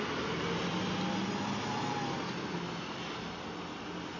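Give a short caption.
Volvo aerial ladder platform fire engine pulling away under emergency response: its diesel engine revs up loudly through the gears, with a siren sounding.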